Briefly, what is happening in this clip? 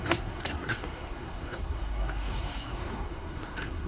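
A cardboard retail box being handled and turned in the hands: a few light clicks and taps.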